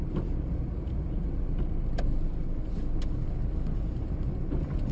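Car driving, heard from inside the cabin through a dashcam: a steady low rumble of road and engine noise, with a few faint clicks.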